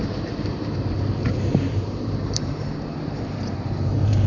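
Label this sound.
engine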